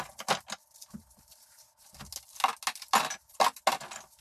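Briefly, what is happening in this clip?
Plaster and wooden lath being pried off a wall by hand: crumbling plaster and strips of lath clattering as they break away and are dropped into plastic bins.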